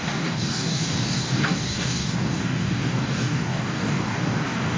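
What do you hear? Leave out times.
Steady wind rumbling and buffeting on the microphone, heaviest in the low end and flickering throughout.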